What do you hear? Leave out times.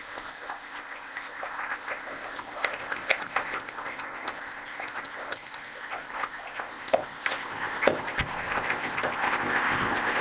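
Water rushing and splashing against the hull of a Contender sailing dinghy under way, with many small slaps.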